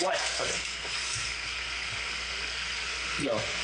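A steady, even hiss with no clear rhythm or pitch, broken only by a short exclaimed word at the start and another near the end.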